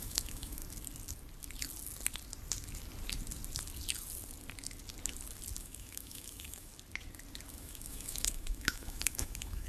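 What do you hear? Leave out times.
Hands slick with massage oil rubbing close to the microphone: a steady stream of small wet, sticky clicks and squelches.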